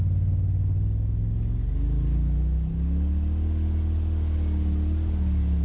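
Side-by-side UTV engine running as it drives along a muddy trail, heard from inside the cab. The revs climb about two seconds in and ease off again near the end.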